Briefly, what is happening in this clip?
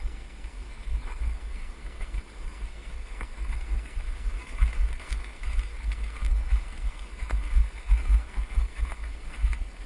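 Wind buffeting the helmet camera's microphone as a low, gusting rumble during a descent over a loose gravel track, with scattered rattles and knocks from the ride over stones.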